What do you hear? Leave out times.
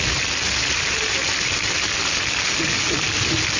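Turmeric-coated chicken pieces frying in hot oil in a wide metal wok: a steady sizzle with occasional small pops.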